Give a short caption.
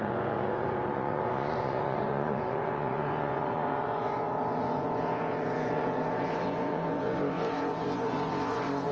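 Drag boat race engines at full throttle during a run down the course, a loud steady engine note with several tones sounding together.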